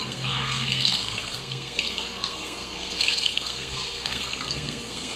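Milky rice-and-cinnamon liquid trickling and splashing through a plastic mesh strainer into a bowl while a metal spoon stirs the ground rice in the sieve; a soft watery hiss that comes and goes.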